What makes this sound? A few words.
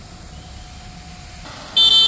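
road traffic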